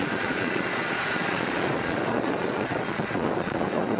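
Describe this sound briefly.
Container freight wagons rolling past close by, their steel wheels running on the rails with a steady rumble and occasional clacks.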